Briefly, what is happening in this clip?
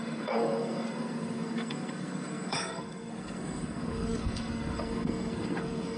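Scattered metal clanks and clinks as hands and boots work along the steel ladder and leads of a pile-driving rig's hammer.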